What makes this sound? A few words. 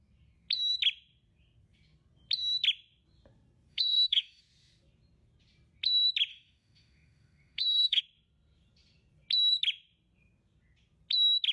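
prenjak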